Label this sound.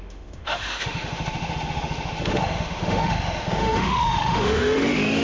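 scooter engine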